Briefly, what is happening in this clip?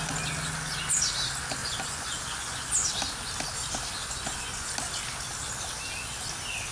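Small tiered stone garden fountain trickling steadily while birds chirp and sing throughout.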